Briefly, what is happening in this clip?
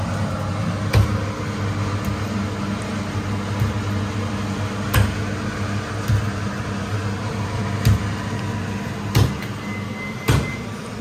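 A steady machine hum.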